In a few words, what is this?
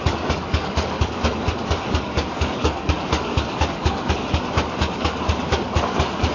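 tractor engine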